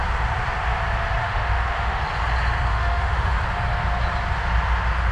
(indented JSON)
{
  "title": "Manheim, motorway - drone of the A4",
  "date": "2013-08-27 19:50:00",
  "description": "sonic energy (and violence) of the A4 motorway near village Manheim. The motorway will be moved 3km south because the nearby opencast mine Tagebau Hambach requires the area, including the village. as of today, the new Autobahn is build already and seems functional soon.\n(Sony PCM D50, DPA4060)",
  "latitude": "50.89",
  "longitude": "6.60",
  "altitude": "88",
  "timezone": "Europe/Berlin"
}